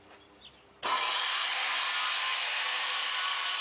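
Corded circular saw switched on about a second in and cutting straight along a sheet of birch plywood. It is a loud, steady motor whine over the rasp of the blade in the wood.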